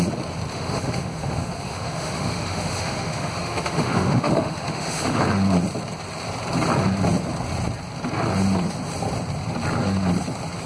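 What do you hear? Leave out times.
Car cabin noise while driving in the rain.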